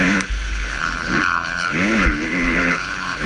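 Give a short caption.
Dirt bike engine revving hard and easing off again and again, its pitch climbing and dropping as the rider runs through the gears around a motocross track, heard from the rider's own bike.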